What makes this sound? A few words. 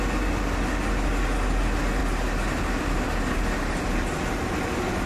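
background noise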